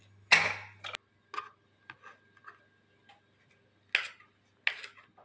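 A pressure cooker's whistle weight set onto its vent with one sharp metal clack, over a low hum that stops about a second in. Then a small knife slicing a green chilli on a chopping mat, a short sharp tick with each cut, the cuts coming about every 0.7 s near the end.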